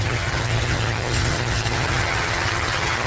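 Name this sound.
applause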